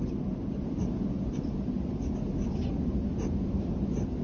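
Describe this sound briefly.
Gel pen writing Japanese characters on a paper worksheet: faint scratching of the tip, with short ticks as separate strokes are made, over a steady low hum.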